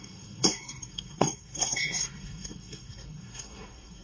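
A metal spoon clinking and knocking against ceramic plates and bowls: four or five sharp clinks in the first two seconds, a couple of them ringing briefly, then only faint small taps.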